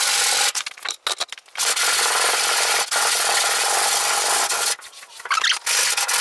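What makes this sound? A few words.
sanding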